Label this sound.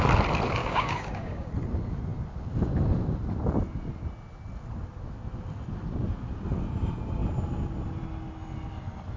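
wind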